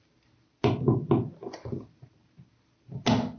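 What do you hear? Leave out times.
Knocks and clicks of a restored 1920s metal toilet paper holder as a toilet roll is fitted onto its spring arm: a cluster of knocks.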